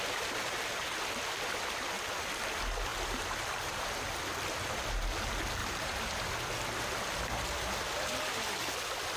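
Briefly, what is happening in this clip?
Water rushing steadily over a shallow, rocky creek riffle.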